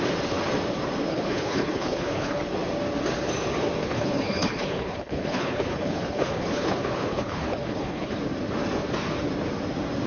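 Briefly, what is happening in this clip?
Steady rumbling din of an underground metro station with a constant hum, a few faint clicks, and two very short high pips.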